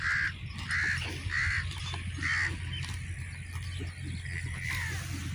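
A bird calling in the background: five short, harsh calls about two-thirds of a second apart, then a few faint chirps about four and a half seconds in.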